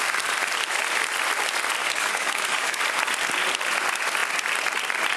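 Audience applauding: many hands clapping at a steady level, without a break.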